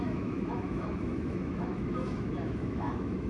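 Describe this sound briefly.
Seoul Line 5 subway train heard from inside the passenger car while running through a tunnel: a steady, loud low rumble of wheels on rail, with a faint high whine that comes and goes.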